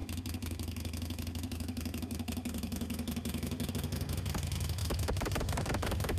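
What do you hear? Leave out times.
Harley-Davidson Sportster's air-cooled V-twin running through Vance & Hines slip-on mufflers, with a deep, throaty exhaust note.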